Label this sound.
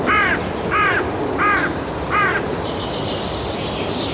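call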